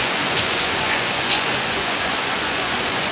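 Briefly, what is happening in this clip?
Steady rain falling, an even hiss with a few faint taps.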